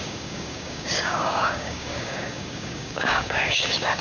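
A person whispering quietly, in two short bursts: one about a second in and a louder one near the end.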